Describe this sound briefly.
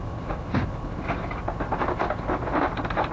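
Irregular sharp plastic clicks, snaps and knocks from an HP LaserJet 400 M401dn laser printer's casing, as its covers are opened and unclipped and the printer is shifted around on a table.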